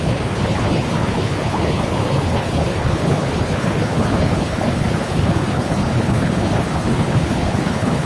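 Steady rush of a fast mountain creek tumbling down a steep boulder cascade in whitewater.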